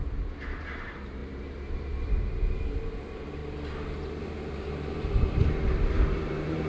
宜蘭市和睦里, Yilan City - Trains traveling through
Traffic Sound, Trains traveling through, under the railway track
Sony PCM D50+ Soundman OKM II
22 July 2014, ~15:00